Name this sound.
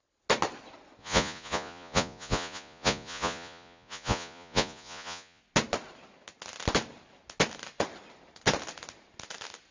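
firework cake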